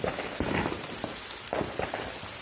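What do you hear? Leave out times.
Steady rain falling, with quiet, indistinct spoken words layered over it in short irregular bursts.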